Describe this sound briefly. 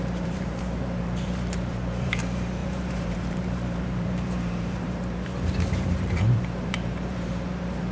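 Scattered small clicks and knocks of hands working plastic connectors, clips and hoses in a car's engine bay, over a steady low hum.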